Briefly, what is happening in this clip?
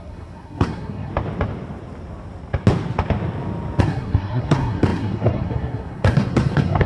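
Fireworks display: aerial shells bursting as a string of sharp bangs at irregular spacing over a low rumble, with a quick run of bangs close together late on.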